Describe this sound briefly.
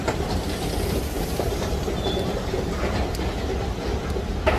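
A long subway-station escalator running.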